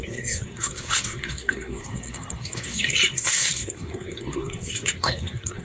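A spatula stirring a melted-butter sauce in a pan: irregular liquid swishes and light strokes against the pan, with a louder swish about three seconds in.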